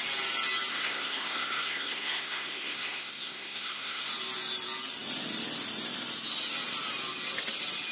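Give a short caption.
A machine running steadily with a thin high whine that steps in pitch several times.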